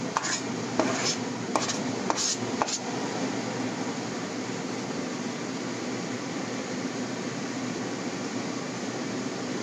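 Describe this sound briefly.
A cutting board and spatula clacking and scraping against a nonstick frying pan as kale is tipped in.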